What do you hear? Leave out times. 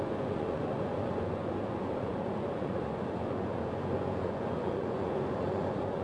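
Steady noise of Boeing 737 jet engines during an engine start, one engine turning up on its starter while the other runs at idle.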